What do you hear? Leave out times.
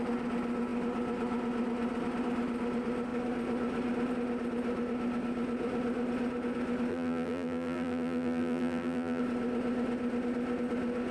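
Stainless-steel soybean cracker and hull separator running steadily, its motor giving a constant, unchanging hum.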